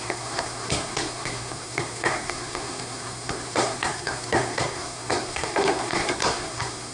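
Hands patting and pressing bread dough flat on a floured granite countertop: a quick, irregular run of slaps and taps, busier and louder in the second half, stopping shortly before the end.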